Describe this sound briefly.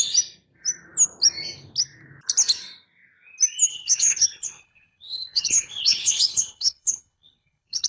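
Kemade songbird giving sharp, rapid 'cit' chirps: quick runs of short, high, down-slurred notes broken by brief pauses.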